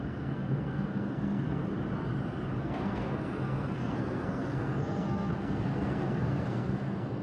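New York City Subway IRT train entering an underground station and running in alongside the platform: a loud, steady rumble that grows fuller about two and a half seconds in as the train reaches the platform, with faint high-pitched whining tones over it.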